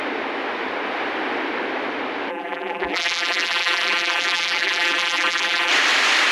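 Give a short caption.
Heavy rain falling steadily, a dense even hiss.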